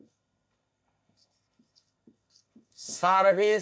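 Marker writing on a whiteboard: a few faint, short taps and strokes over a mostly quiet stretch. A man's voice starts speaking in the last second.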